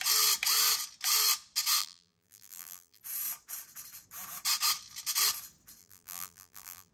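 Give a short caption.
Small hobby servo motors whirring in many short stop-start bursts as they are swung back and forth from a game controller's joystick.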